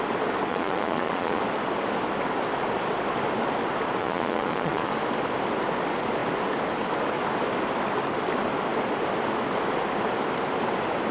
The sound of water streams, Very hot weather
Zoom H2n MS+ XY
Taitung County, Taiwan, 7 September 2014